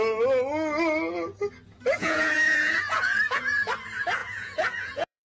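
A person laughing hard: one long wavering laugh, then a louder harsh stretch about two seconds in, then a run of short rising laughs. The sound cuts off abruptly near the end.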